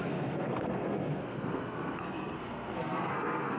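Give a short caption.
A steady engine hum.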